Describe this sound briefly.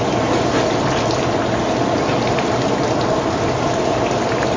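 Steady running and splashing water, an unbroken wash of sound with small drip-like ticks.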